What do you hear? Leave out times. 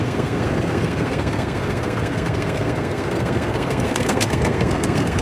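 Automatic car wash heard from inside the car: rotating cloth wash brushes scrubbing over the side window and body with water running, a steady swishing rumble.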